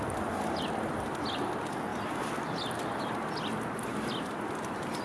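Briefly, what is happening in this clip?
Small birds chirping, many short high calls in quick flurries, over a steady background rush.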